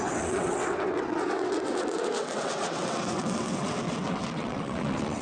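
F-22 Raptor's twin Pratt & Whitney F119 turbofan engines heard from the ground as the jet turns overhead: loud, steady jet noise with a crackle running through it.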